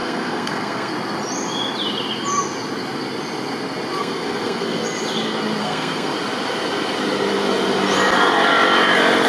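Outdoor forest ambience: a steady background hiss with a few short, high bird chirps, and a broad swell of noise that builds and peaks near the end.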